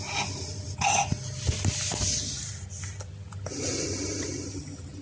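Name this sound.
cat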